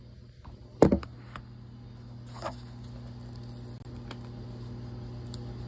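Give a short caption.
A steady low electrical hum.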